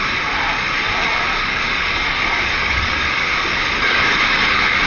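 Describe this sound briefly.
Rushing water from the river falls and rapids around a kayak, a steady noisy rush.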